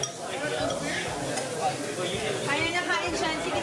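Busy restaurant table: voices talking while metal spoons and chopsticks clink against dishes and bowls.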